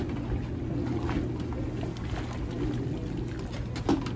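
Broth sloshing and pouring as a wire strainer ladle is dipped into a pot of boiling noodle broth and lifted out draining, with small metal clinks and one sharp metal clank about four seconds in.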